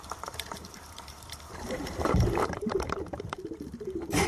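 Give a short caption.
Underwater sound picked up through a camera housing.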